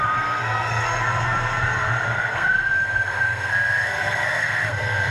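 Sportsman-class race car's engine running at racing speed, heard from inside the cockpit. Its pitch rises steadily as the car accelerates, holds, then eases slightly near the end.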